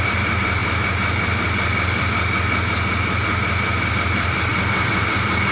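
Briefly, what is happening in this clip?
Machinery running steadily: a constant low hum with a thin high whine held on one pitch.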